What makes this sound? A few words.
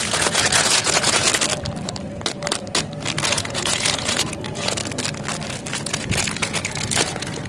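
candy wrapper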